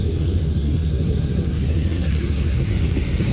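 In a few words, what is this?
airplane engine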